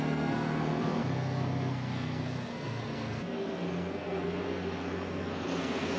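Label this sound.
vehicle engine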